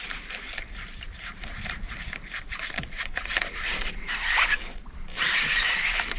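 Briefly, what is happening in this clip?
Baitcasting or spinning fishing reel in use from a kayak.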